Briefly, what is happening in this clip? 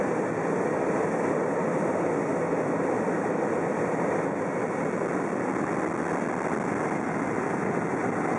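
Helicopter engine and rotor noise heard steadily from inside the cabin in cruising flight: a dense, unbroken drone with faint steady whines over it.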